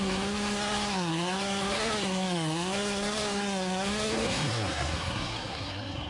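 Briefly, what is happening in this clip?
Oliver 1855 super stock pulling tractor's engine running flat out under load, its pitch wavering up and down.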